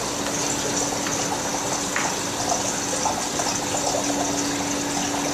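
Water in a reef aquarium trickling and splashing steadily, with small drips and a faint steady hum underneath.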